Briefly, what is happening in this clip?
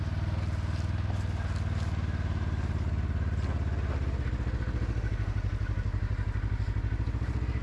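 Polaris side-by-side UTV engine running at low speed as the machine creeps down a steep dirt trail, a steady low pulse throughout.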